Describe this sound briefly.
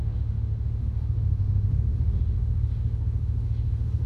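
A vehicle driving slowly, its engine and road rumble heard from inside the cabin.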